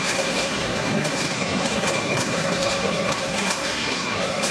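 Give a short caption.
Used-beverage-can baler running: a steady machine hum with a constant whine, overlaid by a continuous clatter of aluminium cans rattling and being crushed.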